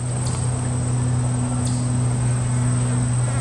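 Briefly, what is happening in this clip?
A steady, high-pitched insect trill runs throughout.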